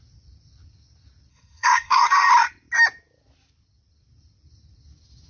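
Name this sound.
rooster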